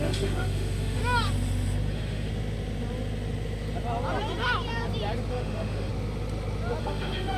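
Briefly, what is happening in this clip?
Diesel engine of a backhoe loader running steadily at low speed, with people's voices calling and talking over it.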